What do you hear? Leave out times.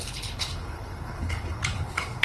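A cat's claws catching and scratching: a scattered series of short, light scratchy clicks.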